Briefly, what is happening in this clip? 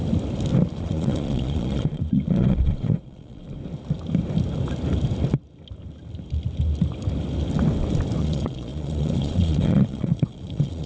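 River current rushing over a rocky, gravelly riverbed, heard from a camera underwater: a low rumble that swells and ebbs, with scattered knocks.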